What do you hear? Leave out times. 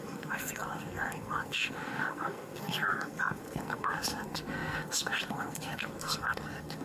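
Soft, close whispering in short broken phrases, with many sharp wet mouth clicks and smacks scattered throughout.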